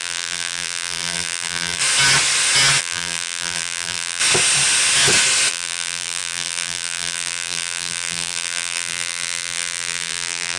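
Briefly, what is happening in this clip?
Angle grinder with a thin cutting disc cutting through the metal bracket of a stock motorcycle tail, the motor running at full speed.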